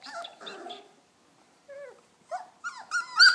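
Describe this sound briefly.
Four-week-old Bernedoodle puppy whining and yelping.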